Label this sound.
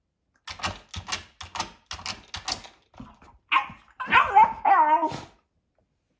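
dog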